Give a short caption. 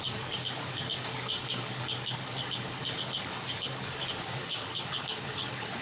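Frogs calling in a night chorus.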